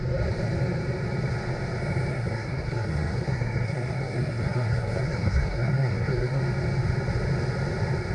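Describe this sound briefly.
Motorcycle engine running steadily while the bike is ridden along the road, with wind rushing over the microphone.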